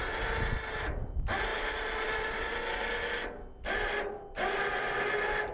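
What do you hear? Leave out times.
A small machine or power tool running in several bursts, starting and stopping abruptly.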